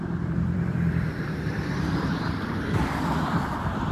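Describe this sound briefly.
Road traffic: several cars passing close by, each one a swell of tyre and engine noise, over the steady low hum of engines including city buses.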